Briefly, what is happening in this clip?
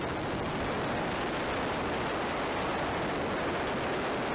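Steady rushing noise of a helicopter in flight, heard from aboard: rotor wash and wind blowing over the microphone, with no distinct engine note.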